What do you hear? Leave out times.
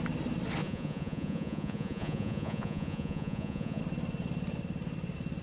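A small engine idling steadily with a fast, even low putter, with a thin steady high whine over it and a few faint ticks.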